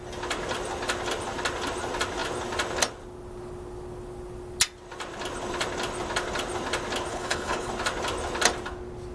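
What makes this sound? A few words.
starter motor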